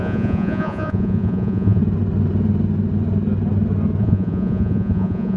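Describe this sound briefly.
Small petrol engines of Autopia ride cars idling in a steady low hum.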